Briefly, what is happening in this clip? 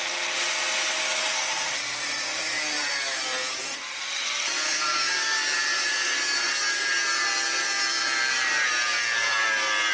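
Angle grinder with a cut-off disc cutting through a clamped metal strip: a loud, steady grinding hiss over the motor's whine, which sags and recovers as the disc bites.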